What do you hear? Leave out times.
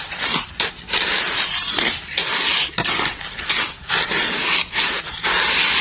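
Wooden spatula scraping and stirring hot sand in an earthenware pot to fry krupuk crackers: a gritty scraping hiss of moving sand in quick, irregular strokes.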